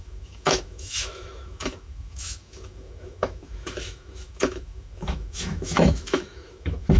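Handling sounds of a Stihl MS170 chainsaw being turned in gloved hands on a workbench: scattered clicks and knocks, with short spritzes from a spray bottle. Soapy water is being sprayed over the pressurised crankcase to find an air leak. Two sharper knocks come about five and a half and six and a half seconds in.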